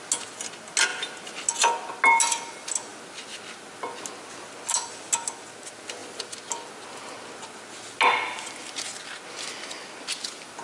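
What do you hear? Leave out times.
Light metallic clicks and clinks as Wagner ThermoQuiet ceramic brake pads are seated into the new spring clips of a caliper mounting bracket.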